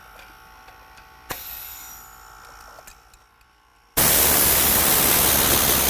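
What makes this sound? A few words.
air blow gun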